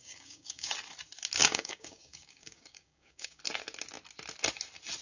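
Clear plastic sticker packet crinkling and crackling as it is handled, in two spells with a short pause about three seconds in, loudest about one and a half seconds in.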